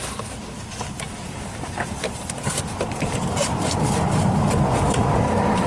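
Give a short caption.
Plastic interior trim cover being pried and pulled off a car's door pillar: scattered sharp clicks and snaps of plastic.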